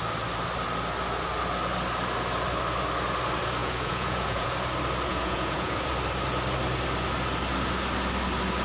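An engine running steadily: a low drone under an even hiss, growing slightly louder.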